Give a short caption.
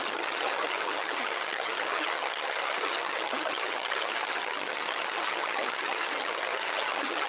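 Mountain river flowing: a steady, continuous rush of water.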